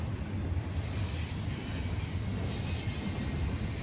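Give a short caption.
Double-stack container well cars of a freight train rolling past close by: a loud, steady rumble of steel wheels on the rails.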